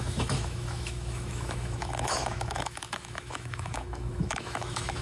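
Scattered sharp clicks and knocks over a steady low hum, the loudest about two seconds in, with a quick cluster just after: golf practice-range noise of clubs striking balls and gear being handled.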